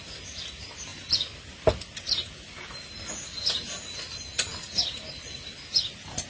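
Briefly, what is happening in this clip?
Small birds chirping.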